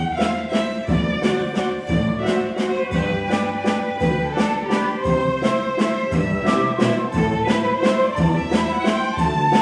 "Le Solar" - La Comète - St-Etienne
Orchestre du Conservatoire Régional de St-Etienne
Extrait du concert.
ZOOM F3 + AudioTechnica BP 4025
Auvergne-Rhône-Alpes, France métropolitaine, France, 1 October 2022